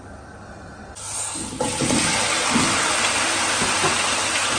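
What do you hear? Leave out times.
Chicken pieces frying in hot oil in a non-stick wok.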